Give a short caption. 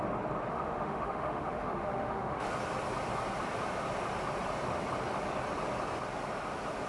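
Liebherr LTM 1100-5.2 mobile crane's diesel engine running steadily under load, driving the hydraulics as the telescopic boom is lowered.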